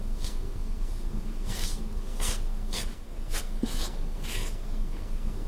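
A whisk swishing and scraping through dry flour and cocoa powder in a bowl, about eight scratchy strokes at an uneven pace, over a steady low hum.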